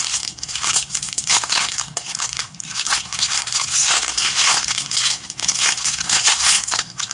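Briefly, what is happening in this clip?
Foil wrapper of a Donruss Optic football card pack crinkling and tearing as it is worked open by hand: a continuous run of sharp crackles.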